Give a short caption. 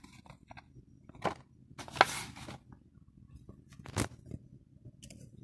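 Stiff plastic blister packs holding self-inking date stamps being handled and set down on a desk.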